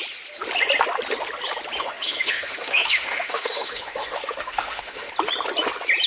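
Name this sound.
water splashing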